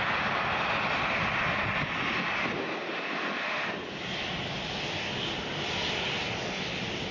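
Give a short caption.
Boeing 737 jet engines running at taxi power, a loud steady whine and rumble.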